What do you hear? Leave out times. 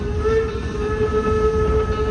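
Steady rumble and rail clatter of a passenger coach behind the 1873 Mason 0-6-4T steam locomotive Torch Lake.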